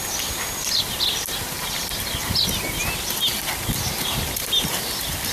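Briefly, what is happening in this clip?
Hoofbeats of a ridden horse on a sand arena surface, heard as dull low thuds, with small birds chirping in short calls throughout.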